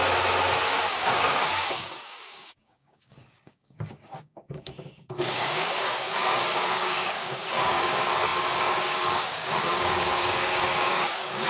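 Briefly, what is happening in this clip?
Corded electric jigsaw cutting through wooden boards, its motor buzz and blade rasp running in several long passes.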